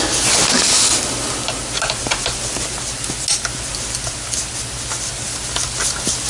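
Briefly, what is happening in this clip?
Scattered light clicks and rustling as a hand torque screwdriver is turned on the scope rail's mounting screws.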